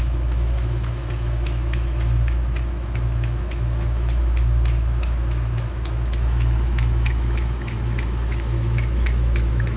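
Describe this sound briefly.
Cat lapping water from a plastic tub.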